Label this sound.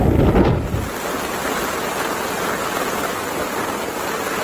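rain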